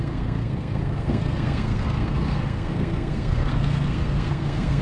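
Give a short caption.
Steady low rumble of wind on the microphone aboard a small fishing boat at sea.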